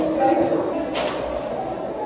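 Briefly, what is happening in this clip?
Indistinct talking of people nearby, no words clear.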